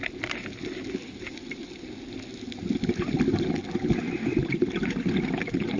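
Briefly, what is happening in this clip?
Scuba exhalation bubbles rumbling and gurgling, muffled as heard underwater.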